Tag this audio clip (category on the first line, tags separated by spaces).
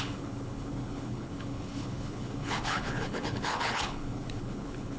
Sound effects > Objects / House appliances
writing notebook pen